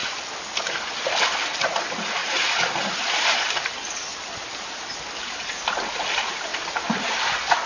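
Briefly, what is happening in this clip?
Steady rain falling in a thunderstorm, with an even patter and scattered louder drips and splashes of water.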